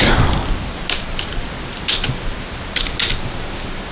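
A handful of separate computer keyboard keystrokes, a second or so apart and some in quick pairs, as a value is typed into a field.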